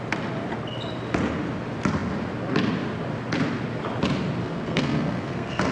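Basketball being dribbled on a hardwood gym floor, a steady bounce a little more than once a second.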